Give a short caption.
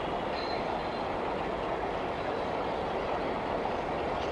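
A New York subway #7 train running on the elevated steel structure: a steady rumble that grows slightly louder, with a few brief faint wheel squeals.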